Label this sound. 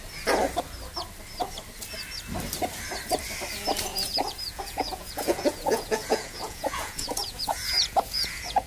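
chicken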